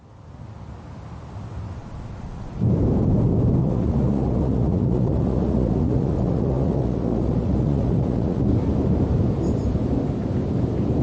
The sound of a distant thunderstorm. Please write in the comments where you used this sound. Thanks!